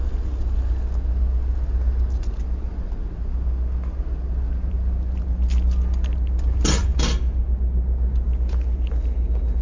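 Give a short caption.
Steady wind rumble and riding noise on a bike-mounted GoPro while cycling.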